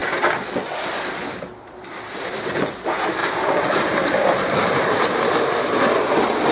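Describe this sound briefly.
Cardboard and plastic-wrap packaging of a large boxed car bumper rustling and crinkling as it is handled and carried, with a few knocks along the way.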